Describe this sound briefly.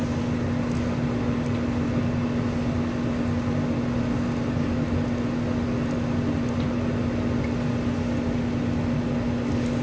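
Bathroom exhaust fan running with a steady hum over a low rumble.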